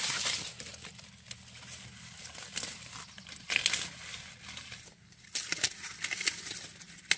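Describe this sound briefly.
Sugarcane stalks and dry leaves rustling and crackling as the cane is handled and cut, with sharp snaps now and then.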